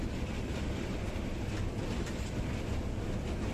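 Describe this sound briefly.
Diesel locomotive running at about 84 km/h, heard inside the cab: a steady, loud engine rumble with the wheels clattering over the rail joints.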